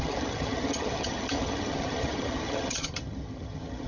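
Scissors clicking as they are handled: three light clicks about a second in, then a louder quick cluster of clicks just before three seconds. After the louder clicks the steady background hum quietens.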